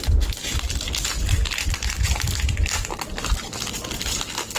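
Foil Pokémon booster pack wrapper crinkling and rustling as hands open it and work the cards out, a dense run of crackly rustles.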